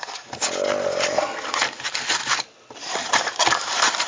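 Cardboard box of Fiocchi .22 LR cartridges being opened and handled: the cardboard scrapes and the brass cartridges click and rattle against each other, with a short pause about two and a half seconds in.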